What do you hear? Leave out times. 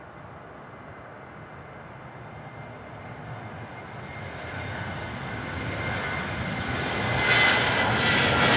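Boeing 737-800's CFM56-7B jet engines at takeoff thrust during the takeoff roll and climb-out.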